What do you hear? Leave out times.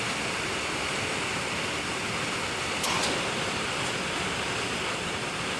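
Fan of a home-made tornado machine running, a loud, steady rush of moving air strong enough to suck a sheet up off the table.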